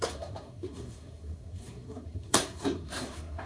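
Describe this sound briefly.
Plastic packing straps on a cardboard box being cut and pulled off, giving a handful of sharp snaps and clicks.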